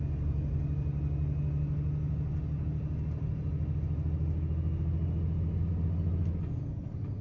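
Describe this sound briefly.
Mack Granite truck's diesel engine running under way.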